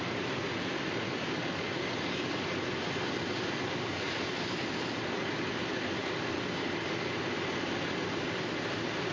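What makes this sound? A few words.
fire pump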